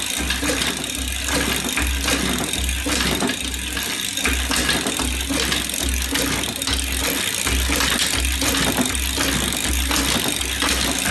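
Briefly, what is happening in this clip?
Homemade magnet-driven linkage engine running and turning a bicycle wheel: rhythmic mechanical clacking and ticking from its swinging arms and rollers, over a low repeating thump and a steady hum.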